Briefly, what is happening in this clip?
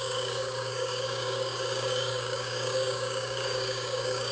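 Bench grinder wheel grinding into a steel screwdriver shaft, a steady abrasive rasp of wheel on steel over the grinder motor's constant hum.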